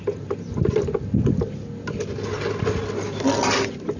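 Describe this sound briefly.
A stick stirring freshly thinned paint in a plastic container: liquid sloshing and scraping.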